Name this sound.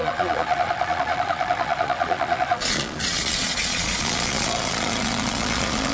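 aircraft engine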